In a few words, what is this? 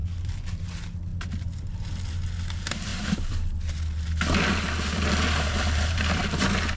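bagged ice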